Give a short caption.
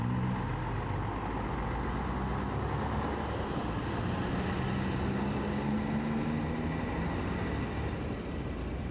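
Road traffic, with a large coach bus driving past.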